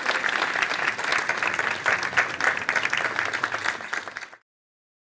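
Audience applauding, a dense patter of many hands clapping that cuts off abruptly about four seconds in.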